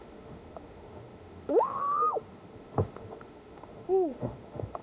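A child's wordless vocal hoots: a rising, held 'ooo' about two seconds in and a shorter rise-and-fall hoot about four seconds in. There is a sharp knock about three seconds in.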